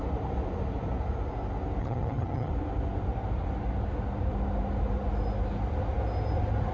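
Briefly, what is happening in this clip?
Running sound inside a JR E231-500 series electric motor car: its Mitsubishi IGBT VVVF inverter and traction motors hum with a few steady tones over the low rumble of wheels on rail.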